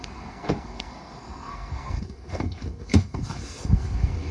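Chrysler 300C central locking clicking as the key fob is pressed, followed by a few louder clunks of the car's door and catches being worked.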